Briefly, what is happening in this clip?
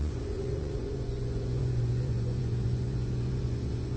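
Proton Preve 1.6 Turbo CFE's turbocharged four-cylinder engine heard at the stock exhaust tailpipe.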